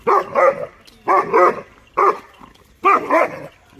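A 6.5-month-old German shepherd puppy barking repeatedly at passing buffaloes, about eight sharp barks, many in quick pairs.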